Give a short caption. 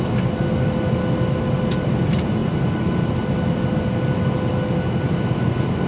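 Steady cabin noise of a Boeing 737 airliner in flight, heard from a window seat over the wing: a dense rumble of jet engines and rushing air with a few steady whining tones over it.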